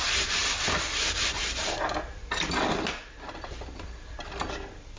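Shop towel rubbed and wiped across a wooden workbench top, a steady rustling for the first couple of seconds, with a single light knock about two and a half seconds in.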